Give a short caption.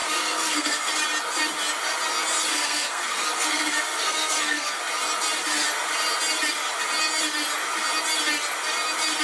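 Electric hand planer running and cutting along a maple cue shaft blank: a motor whine under a rough cutting noise.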